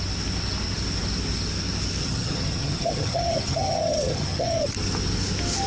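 A dove cooing: four short coo notes in quick succession about two and a half seconds in, over a steady rural background with a constant high-pitched whine.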